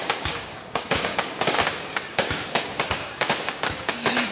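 Fireworks display: aerial shells bursting in rapid, irregular bangs, several a second, with crackling between them.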